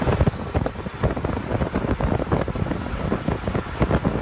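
Wind buffeting the microphone in irregular gusts over the road noise of vehicles moving at highway speed.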